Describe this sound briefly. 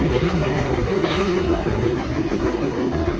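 Puffing Billy narrow-gauge steam train running along the track, heard from an open carriage window: steady rolling rail noise with a low hum underneath.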